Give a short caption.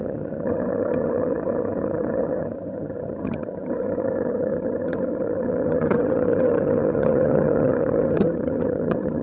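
Bicycle rolling along a rough, narrow asphalt path: a steady hum of tyre and road noise, broken by sharp clicks and rattles as the bike jolts over cracks and bumps.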